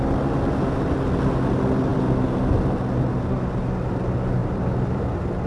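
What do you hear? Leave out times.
A Porsche GT3's flat-six engine at full throttle on a race track.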